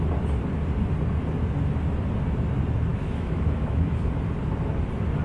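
Steady low rumble heard inside an Inekon Trio Type 121 streetcar.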